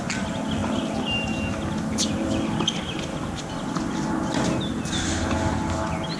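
Outdoor tennis-court ambience: a steady low hum with a few scattered sharp knocks, the loudest about four and a half seconds in, and occasional bird chirps.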